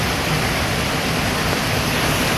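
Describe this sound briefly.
Cars and trucks driving slowly through deep floodwater, with engines running under a steady rushing hiss of water and rain.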